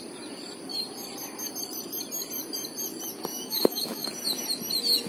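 Insects trilling steadily in high tones, with birds chirping in short repeated notes that grow louder near the end, and a single soft knock about four seconds in.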